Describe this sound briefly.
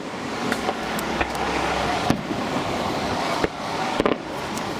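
Aerial fireworks shells bursting with sharp bangs.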